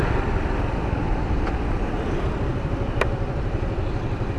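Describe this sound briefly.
Motorcycle engine running while the bike rides at low speed, with a steady, heavy low rumble of engine and road noise.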